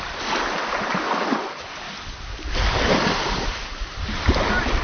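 Small waves washing onto a sandy beach, with wind buffeting the microphone; the wind rumble gets louder a little over halfway through.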